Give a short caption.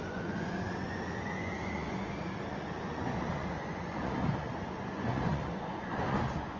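TriMet MAX light-rail train in an underground station.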